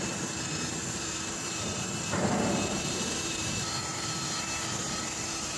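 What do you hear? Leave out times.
Cordless drill running steadily with a round brass-coloured bit scraping a rusty steel plate clean. A constant motor whine sits over the grinding noise.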